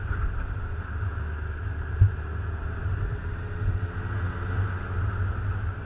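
Motorcycle on the move: a steady low engine drone under wind and road noise, with one sharp thump about one and a half seconds in.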